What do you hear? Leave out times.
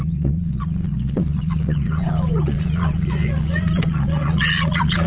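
Chickens clucking and squawking as they are caught from a pen and loaded into plastic crates, with sharp knocks from the handling.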